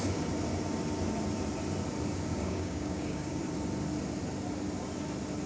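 MTR Island Line M-Train running through a tunnel, heard from inside the car: a steady rumble of wheels and running gear with a steady hum, getting slightly quieter in the second half.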